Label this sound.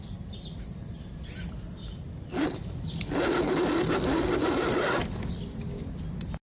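RC car motor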